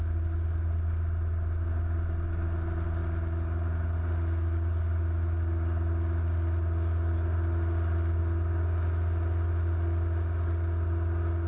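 Cessna 172N's four-cylinder Lycoming engine and propeller at full takeoff power, a loud steady drone heard from inside the cabin during the takeoff roll.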